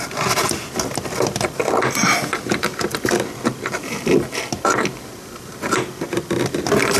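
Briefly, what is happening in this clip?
Hands setting a new Bosch ignition coil into its mounting bracket: scattered light knocks, taps and scrapes of metal and plastic.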